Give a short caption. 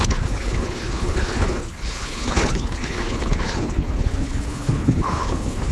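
Wind buffeting a mountain biker's action-camera microphone over the rush of tyres on a dirt trail, with frequent knocks and rattles as the bike runs over bumps at speed.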